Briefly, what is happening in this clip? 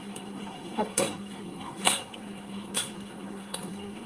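Indesit IWUC 40851 front-loading washing machine turning its drum during the wash. The motor gives a steady low hum, and the tumbling wet load adds irregular clinks and knocks against the drum.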